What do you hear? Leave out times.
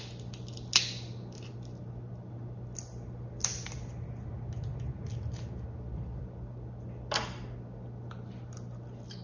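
Cooked Dungeness crab shell snapping and clicking as the meat is picked out of the legs by hand: a few scattered sharp cracks.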